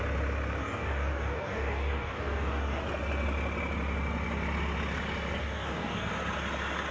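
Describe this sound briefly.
Heavy military vehicle engines idling steadily with a deep low hum.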